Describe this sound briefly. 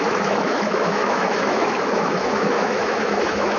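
Shallow river running over rock ledges in small rapids: a steady rush of water.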